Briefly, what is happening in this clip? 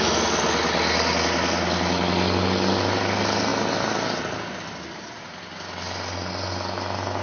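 Scania R500 V8 truck engine accelerating hard as the tractor unit and its trailer pull away past the listener.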